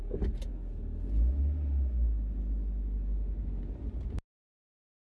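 Van engine being started from inside the cab: keys jangle and click, then the engine turns over and catches about a second in and runs at a steady low idle. The sound stops abruptly about four seconds in.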